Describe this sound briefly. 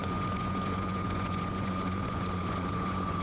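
Radio-controlled Cap 232 model plane's motor and propeller running steadily, heard from a camera on the plane, a high whine over a rush of wind.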